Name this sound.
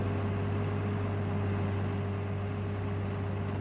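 background music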